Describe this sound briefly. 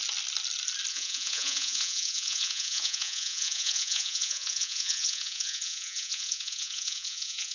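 Egg-coated potato tikkis shallow-frying in oil in a frying pan over a medium flame: a loud, steady sizzle.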